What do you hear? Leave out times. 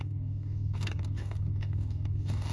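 Steady low hum of the Peterbilt semi truck's diesel engine idling.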